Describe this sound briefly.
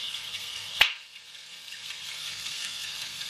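Small battery-driven gear motor of a walking robot spider, whirring with its legs clattering on a table.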